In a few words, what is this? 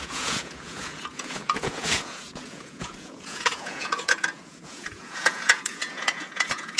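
camp stove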